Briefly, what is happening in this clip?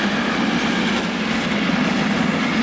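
Container freight wagons rolling past close by, with a steady rumble and clickety-clack of wheels on the rails.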